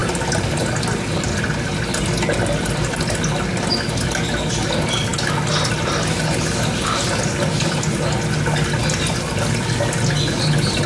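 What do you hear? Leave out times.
Aquarium filter running: steady water trickling with many small bubbling pops over a low hum.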